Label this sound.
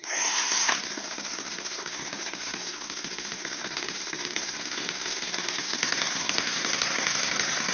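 model engine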